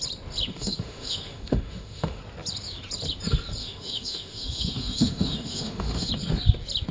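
Small birds chirping without pause, short high calls a few times a second, over soft thuds and rustles of hands patting a fitted cover down onto a car dashboard.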